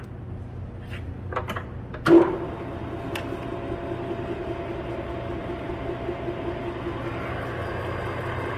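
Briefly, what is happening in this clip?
Webb/Takisawa TSL-1000 D gear-head engine lathe running under power with the carriage on power feed: a steady hum with a whine.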